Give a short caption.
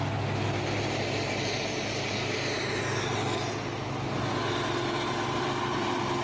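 Heavy diesel trucks climbing a steep hill, their engines running in a steady low drone with no sharp changes.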